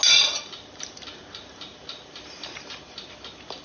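A metal fork clinks once, sharply, against a ceramic bowl with a short ring, then faint small ticks of cutlery.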